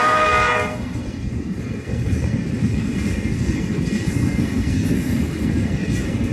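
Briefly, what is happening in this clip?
Diesel freight locomotives sounding a multi-note air horn in several long blasts for a road grade crossing.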